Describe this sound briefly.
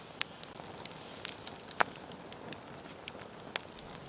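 Wood campfire crackling: irregular sharp pops and snaps over a faint hiss, a few louder pops standing out.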